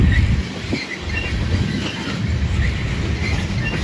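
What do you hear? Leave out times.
BNSF coal train's cars rolling past with a steady rumble and wheel clatter on the rails.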